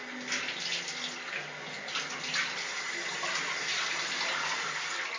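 Water running from a tap and splashing into a bathroom washbasin, stopping near the end.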